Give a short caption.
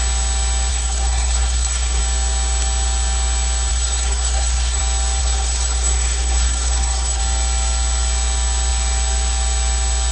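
Steady low electrical hum with an even hiss and a faint high whine, unchanging throughout; no arena sound comes through.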